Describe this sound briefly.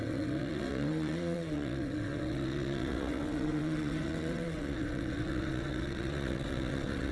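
Hero Honda CBZ Star's 156 cc single-cylinder engine accelerating hard from first gear, with wind rush.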